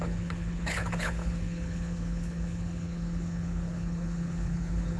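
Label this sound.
electric hum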